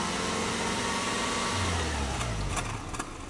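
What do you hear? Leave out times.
Subaru Legacy Touring Wagon 2.5i's flat-four engine heard at the tailpipe.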